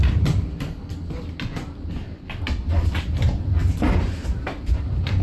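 A dog pushing a bowling ball across a tiled floor: the heavy ball rolling with a low rumble, with scattered knocks and clicks and one louder knock about four seconds in.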